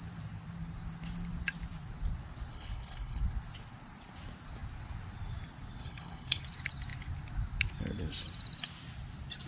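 Insects chirping: one steady high trill with a rapid pulsed chirping just below it, under a few sharp clicks.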